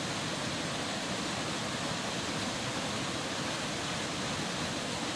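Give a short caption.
Turbulent white water rushing and churning at a dam: a steady, unbroken rush of flowing water.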